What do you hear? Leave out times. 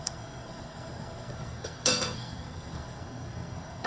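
Metal cookware and utensils knocking in a kitchen: a few separate sharp knocks.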